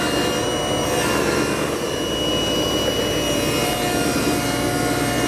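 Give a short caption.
Table saw running and ripping a board lengthwise into a strip, the blade whining steadily under the cut.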